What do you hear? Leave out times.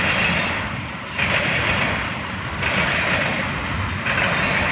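Freight train of tank cars rolling past.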